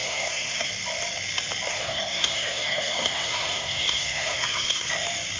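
Plastic gear mechanisms of battery-powered walking toy dinosaurs clicking and whirring as they walk, with many small irregular clicks.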